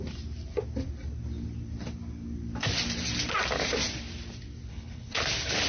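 Oil palm dodos, a chisel blade on a long pole, chopping into a palm's frond and bunch stalk: a few sharp strikes about two and a half and three and a half seconds in, then a louder, longer rush of leaves about five seconds in as a cut frond falls. Crickets chirp steadily throughout.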